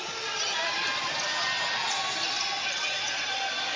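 Steady crowd murmur in a basketball arena, with a basketball bouncing on the hardwood court.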